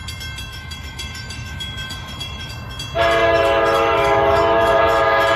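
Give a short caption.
Approaching train's low rumble with a locomotive horn sounding for the crossing.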